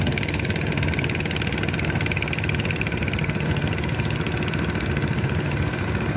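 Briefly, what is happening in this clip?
Small fishing boat's engine running steadily while the boat is under way.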